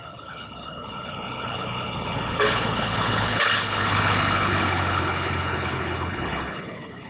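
A large vehicle passes close by, its engine and tyre noise swelling and then fading, with two short horn toots about a second apart near the middle.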